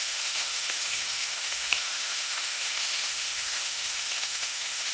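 Hot oil sizzling steadily in a kadai as lightly crushed, skin-on garlic cloves fry with mustard seeds for a tempering.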